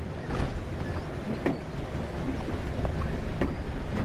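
Motorhome driving along a road, heard from inside: steady engine and road rumble with a few short knocks and rattles.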